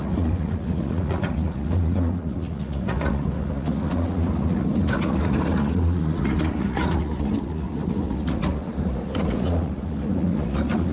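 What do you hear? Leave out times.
Miniature railway train running along its track, heard from on board: a steady low rumble of the carriages.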